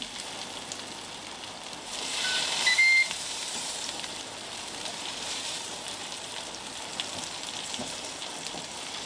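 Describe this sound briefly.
Cheese-topped field mushrooms sizzling steadily on the hot grill plate of a Ninja Foodi grill as a spatula lifts them off.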